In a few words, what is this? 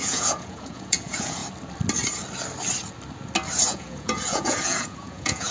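stirring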